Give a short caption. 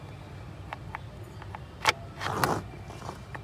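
Clicks and rattles of a speaker cable plug being pushed and turned in its socket on a subwoofer enclosure.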